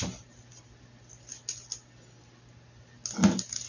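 Small metal pliers clicking and snipping at the wire stems of a corsage: a sharp snip at the start, a few faint ticks, then a quick cluster of clicks near the end.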